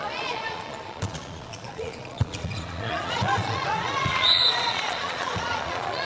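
A volleyball bounced on the court floor several times by the server, over crowd chatter in an arena, then a short referee's whistle about four seconds in, signalling the serve.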